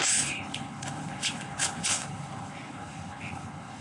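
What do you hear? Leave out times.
Sharp plastic clicks and clacks as a repaired plastic match gun is handled.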